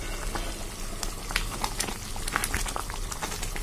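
Thick halwa mixture of sugar and cream boiling hard in a wide pan, with many small irregular bubble pops. A spatula stirs through it.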